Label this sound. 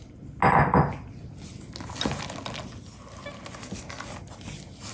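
mixing bowl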